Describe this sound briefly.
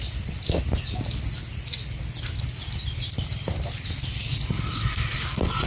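Puppies eating together from a metal bowl: faint lapping, chewing and small knocks, scattered and irregular. Small birds chirp faintly in the background.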